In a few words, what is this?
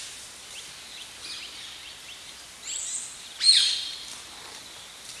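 birds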